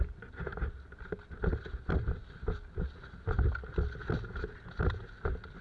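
Footsteps and rustling as someone wades through dense brush, with leaves and branches repeatedly swishing and knocking against the body and the camera. The knocks come irregularly, one or two a second, the sharpest a little after one and a half seconds in.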